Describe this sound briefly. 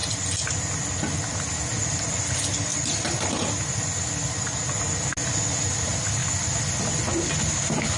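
Potato and carrot chunks frying in oil in a nonstick pan: a steady sizzle.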